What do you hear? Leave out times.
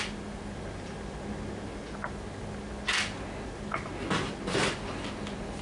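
Nikon Z6III shutter firing single frames, five separate clicks spaced irregularly, the last two close together, with a couple of fainter button clicks in between.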